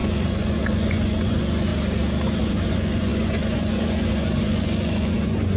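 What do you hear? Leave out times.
Steady outdoor background noise.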